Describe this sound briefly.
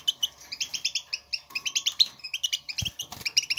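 European goldfinch twittering in rapid runs of high, quick notes with brief pauses: the chattering 'batbata' contact call that goldfinches use to call to one another and announce their presence.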